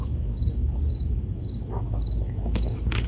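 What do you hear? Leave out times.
Belgian Malinois chewing and crunching on a raw whole chicken, with irregular sharp crunches and wet bites.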